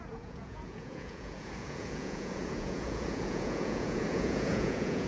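Surf washing onto a sandy beach: a steady rush that swells to its loudest about three-quarters of the way through and then eases off, with wind buffeting the microphone.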